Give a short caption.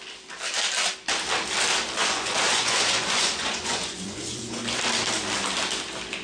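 Thin plastic wrapping around a bag of potting soil rustling and crinkling in irregular bursts as gloved hands grip and pull it out of a cardboard box.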